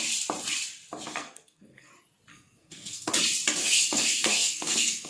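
A wooden spatula scraping and stirring whole spices dry-roasting in a metal kadai, in quick strokes with the spices rattling across the pan. The stirring stops for about a second and a half, then starts again.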